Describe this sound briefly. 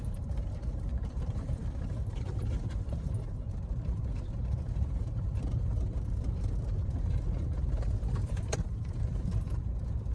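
A car being driven: a steady low rumble of engine and road noise, with a few sharp clicks scattered through it.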